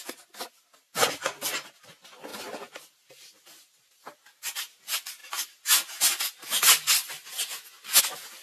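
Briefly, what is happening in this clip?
Irregular knocks and clacks of green bamboo being worked with a machete: blade strikes on the culms and hollow poles knocking together, with dry leaf litter crunching and rustling between them.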